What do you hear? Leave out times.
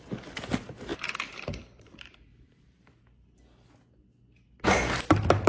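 A cardboard box being unpacked by hand: scattered knocks, taps and rustling as the flaps and cardboard inserts are handled and a boxed device is lifted out.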